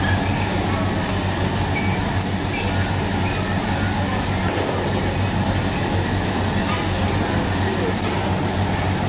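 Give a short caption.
A steady mechanical drone with a constant low hum, unbroken throughout.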